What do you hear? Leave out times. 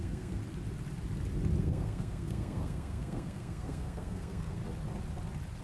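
Rainstorm recording: steady rain hissing.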